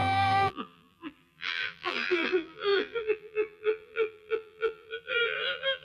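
A woman singing over sustained keyboard notes cuts off abruptly, and about a second later a man's voice starts in rapid, choppy bursts at a steady pitch, a broken laughing or sobbing sound from a film clip.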